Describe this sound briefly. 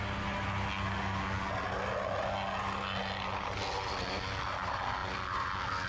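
Concrete mixer truck's diesel engine running, a steady low drone.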